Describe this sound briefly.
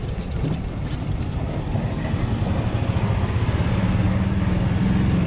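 Golf cart driving along a paved street.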